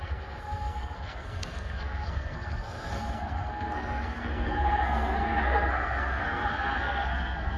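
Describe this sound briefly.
Distant road traffic under a steady deep rumble.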